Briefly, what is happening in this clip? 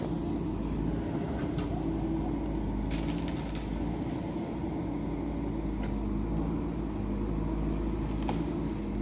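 A motor vehicle's engine running steadily, with a few light knocks or rattles along the way.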